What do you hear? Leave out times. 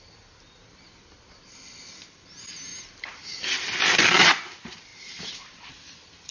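A spoon spreading thick caramel topping over a cheesecake in a foil pie pan: soft scrapes and small clicks.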